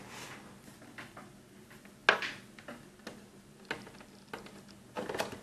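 A plastic USB plug being worked into a port on the back of a pen display: handling noise with small clicks and scrapes, one sharp click about two seconds in, and a quick cluster of knocks near the end.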